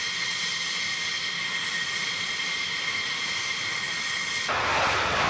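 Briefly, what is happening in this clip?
Fighter jet engines idling, a steady high whine with several held tones.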